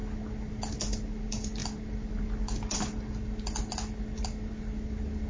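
Computer keyboard keystrokes, short sharp clicks coming in small irregular clusters of a few at a time, over a faint steady hum.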